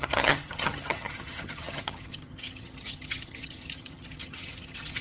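Crinkling and crackling of a foil wrapper as fingers peel it off a filled chocolate ball, loudest about half a second in.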